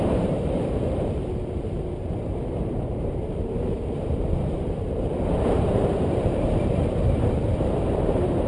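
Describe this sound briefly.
Wind rushing over the camera's microphone in flight under a paraglider.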